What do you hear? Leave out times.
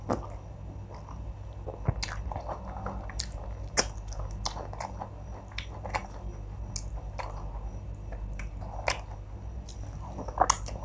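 Close-miked chewing and mouth sounds of a person eating wheat fufu with oha soup and fish: soft wet chewing broken by many sharp clicks and smacks, with fingers working the soft fufu and soup.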